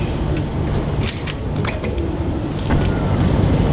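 Steady low rumble of road traffic, with a few sharp clicks, growing a little louder about three seconds in.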